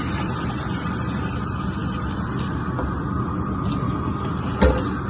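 Water pouring steadily from a kettle into a cooking pot. A single short knock sounds about four and a half seconds in.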